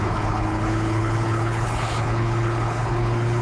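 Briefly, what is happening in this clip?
Rear-mounted 1.9-litre Volvo 16-valve turbo four-cylinder of a Hillman Imp pulling steadily on the road, its note rising slowly as the revs climb.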